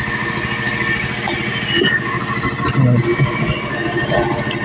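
Low steady machinery hum with a faint steady high whine, and a few light clicks as multimeter test probes are worked into the pins of a wiring connector.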